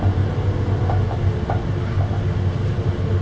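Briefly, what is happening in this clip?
Steady rumble of a moving passenger train heard from inside the rear car: wheels running on the rails, with a couple of faint clicks.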